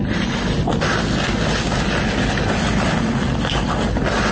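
Paper burger wrapper crinkling and rustling as it is handled, with many small crackles.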